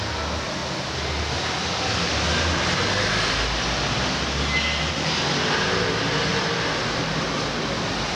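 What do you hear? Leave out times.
Steady rumbling street-traffic noise heard from inside an empty apartment.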